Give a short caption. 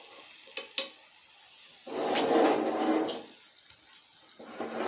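Two sharp clicks of a metal utensil against a cooking pan.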